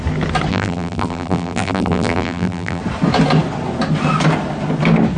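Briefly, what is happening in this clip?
Epson WorkForce Pro WF-3820 inkjet printer's internal mechanism running with a low hum and irregular clicks and ticks. The printer is processing after an ink cartridge replacement.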